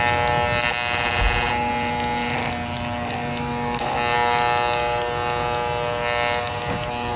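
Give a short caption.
Hamilton Beach 7 Speed Blendmaster blender motor running with the jar off, a steady electric whine that breaks briefly a couple of times.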